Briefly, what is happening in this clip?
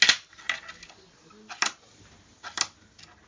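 Fingerboard clacking on a desk top: irregular sharp clicks as its tail is popped and the little board and wheels land.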